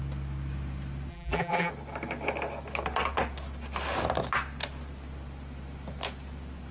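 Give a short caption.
Aluminum hex stock and a steel wrench clinking and clattering against a metal drill guide and its drill vise as the work is handled and clamped.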